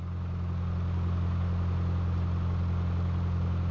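Cessna light aircraft's piston engine heard from the cockpit as a steady low drone, swelling up over the first second and then holding even.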